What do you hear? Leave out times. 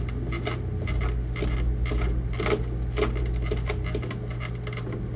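A cloth rag rubbing and wiping over a plastic armor piece, making irregular light scratches and clicks, over a steady low hum.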